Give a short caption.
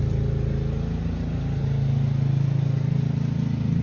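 Toro SnowMaster 824 QXE snowblower's single-cylinder four-stroke engine running steadily under load while its auger throws snow, growing louder as the machine comes closer.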